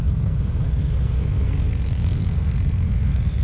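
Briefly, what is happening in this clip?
Steady low rumble of the highway traffic and the column of motorcycles passing below.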